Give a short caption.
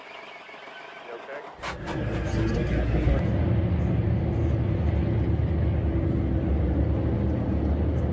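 Race car engines.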